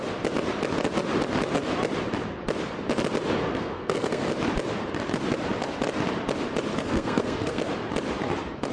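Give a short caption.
Fireworks display: a dense, unbroken barrage of bangs and crackling from aerial bursts going off in quick succession.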